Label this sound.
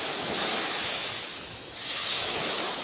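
waves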